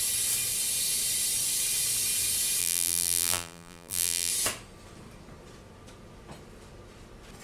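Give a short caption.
Compressed air hissing from a shop air hose into a small lawn-tractor tire.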